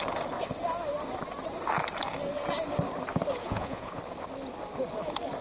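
Middle-school footballers calling out across the pitch, with scattered thuds of a football being kicked and played. The loudest kick comes a little past halfway.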